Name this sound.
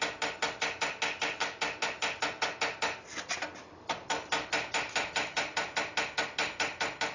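hammer on anvil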